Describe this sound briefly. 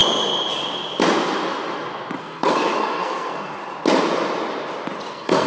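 Tennis ball struck by a racket and bouncing on an indoor hard court, sharp pops in a steady rally rhythm.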